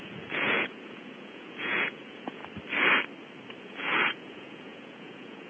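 Barn owl owlets' food-begging hisses: four short hisses about a second apart, over a steady background hiss.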